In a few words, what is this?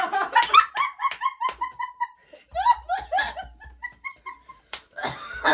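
laughter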